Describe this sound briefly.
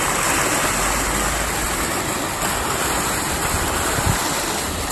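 Water rushing down a concrete-lined stream channel and spilling over a low step.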